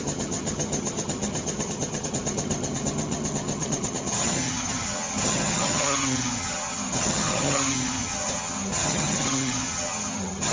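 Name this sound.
motorcycle engine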